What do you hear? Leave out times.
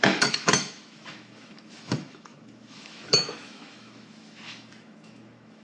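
Sharp metal clicks and clinks, often in quick pairs, from a lever-type valve spring compressor pressing down valve springs and retainers on a cylinder head while the valve keepers are set.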